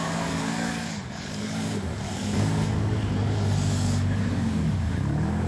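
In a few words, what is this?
ATV engine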